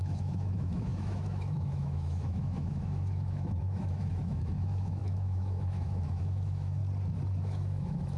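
Outboard motor running steadily at low speed, a constant low drone with a faint steady whine above it, as the boat trolls ahead while a fish is fought.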